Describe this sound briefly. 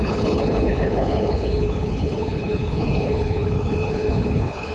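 Empty covered grain hopper cars rolling past on the rails with a continuous rumble of wheels. A steady high-pitched wheel squeal rings over the rumble.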